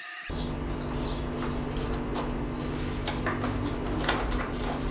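Light, scattered clicks and taps of small brass reed organ reeds being pulled from the reed board and dropped into a plastic compartment box, over a steady low hum. The sharpest click comes about four seconds in.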